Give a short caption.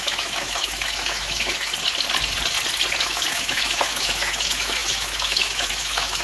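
Food deep-frying in hot oil: a steady, dense sizzle with scattered small pops and crackles.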